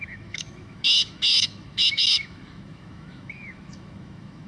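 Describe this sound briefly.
Black francolin calling.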